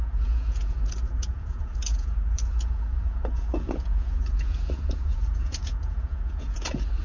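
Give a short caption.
Short, irregular scrapes and clicks of a knife and wood shavings being handled as tinder is gathered for a fire, over a steady low rumble.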